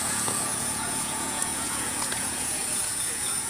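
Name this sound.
insects and bird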